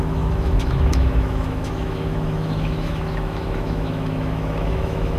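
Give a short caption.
Boat motor running at a steady speed.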